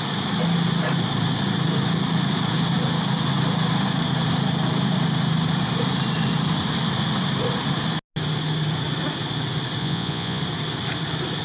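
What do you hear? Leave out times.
Steady outdoor background.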